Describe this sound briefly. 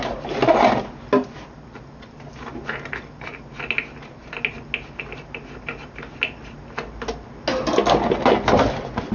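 Plastic parts of an old electric fan clicking, clattering and knocking as the fan is taken apart by hand. The sounds come in irregular bursts.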